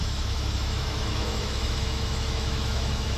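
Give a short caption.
Heavy tow truck's diesel engine running steadily while its winch drags a sunken pickup up out of the river.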